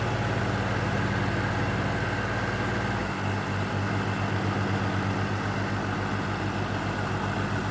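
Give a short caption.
Ebro 460 tractor's four-cylinder Perkins diesel running steadily while it powers the mounted crane.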